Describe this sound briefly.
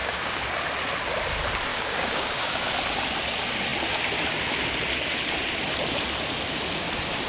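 Shallow mountain stream running over a rocky bed: a steady rush of water.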